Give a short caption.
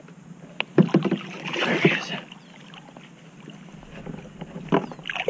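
Hooked redfish thrashing and splashing at the water's surface beside a kayak, in several bursts of splashing with sharp knocks.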